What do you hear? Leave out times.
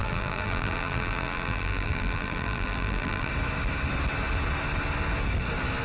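Mondial SMX Enduro motorcycle engine under way, with heavy wind noise on the microphone.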